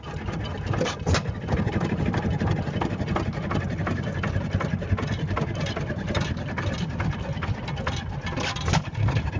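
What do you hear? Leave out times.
Antique Bates & Edmonds horizontal stationary gas engine running.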